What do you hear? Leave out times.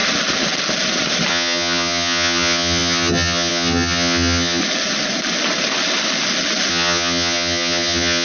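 Rib-eye steak sizzling steadily as it fries over a pump-pressurized camp stove.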